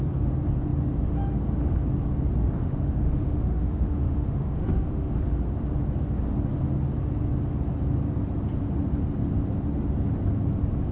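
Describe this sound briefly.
Orion VII NG hybrid-electric bus standing at idle: the steady low hum of its Cummins ISB diesel.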